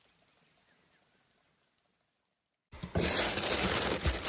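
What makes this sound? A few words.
pad handling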